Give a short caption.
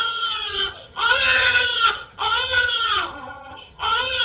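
A baby crying.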